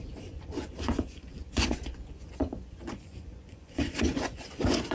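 Scattered light knocks and taps, about half a dozen spread over several seconds, from handling things at a workbench.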